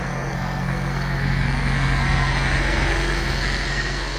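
Heavy diesel semi-truck engine idling: a steady low drone that swells slightly midway.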